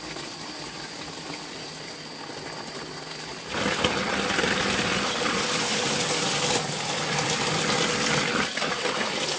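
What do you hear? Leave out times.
Water from a garden hose splashing into a plastic bucket.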